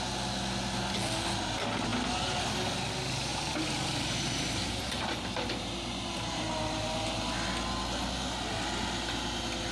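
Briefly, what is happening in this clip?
Volvo EW145B wheeled excavator's diesel engine running steadily while it digs, with a few sharp knocks.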